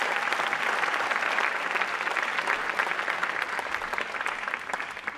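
Audience applauding, the dense clapping slowly dying down toward the end.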